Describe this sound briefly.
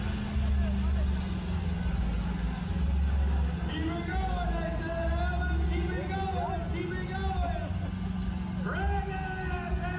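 Lifted mud truck's engine running at idle.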